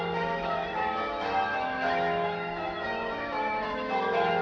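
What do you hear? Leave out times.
Change ringing on the 1954 Gillett and Johnston ring of eight church bells, rung full-circle with strikes following one another in a steady, even rhythm.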